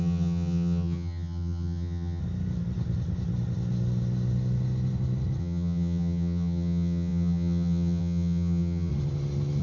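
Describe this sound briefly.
2017 Triumph Street Triple 765R's 765 cc inline three-cylinder engine through an SC Project SC1-R titanium exhaust, riding at low speed.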